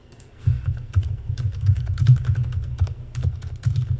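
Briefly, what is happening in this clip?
Typing on a computer keyboard: a few scattered key clicks.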